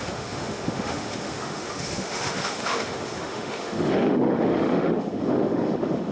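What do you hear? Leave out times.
Snowblades sliding and scraping over groomed snow, with wind rushing on the microphone.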